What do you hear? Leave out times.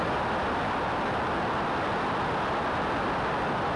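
Steady rush of wind over a wing-mounted camera, mixed with the engine and propeller noise of a Cessna 172 in flight.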